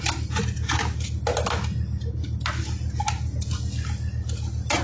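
Irregular small clicks and taps of a locking screw and fittings being pushed into the plastic EPIRB release bracket by hand, with one sharper click near the end. Under it runs a steady low hum.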